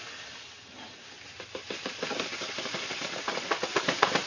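Granulated sugar pouring from a paper bag into a plastic measuring cup: a hiss of running grains with quick crackling that gets busier from about halfway.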